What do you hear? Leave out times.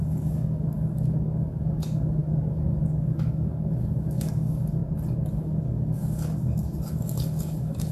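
Close eating sounds of a meal of stir-fried baby octopus and noodles: wet chewing and biting, with a few sharp clicks of the tongs and spoon, over a steady low hum.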